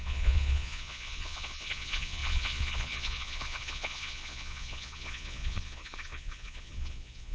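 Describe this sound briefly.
Boots plunge-stepping and sliding down loose scree: a steady hiss of running gravel with many small stones clicking, and dull low thuds from the footfalls.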